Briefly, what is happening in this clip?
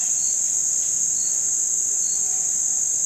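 Late-summer insect chorus: a steady high-pitched trill.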